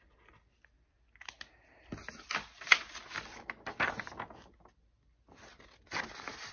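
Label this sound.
paper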